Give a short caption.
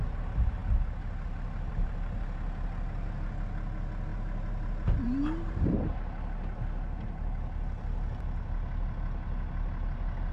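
Duramax diesel engine of a GMC Sierra pickup idling steadily.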